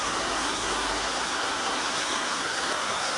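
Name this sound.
stream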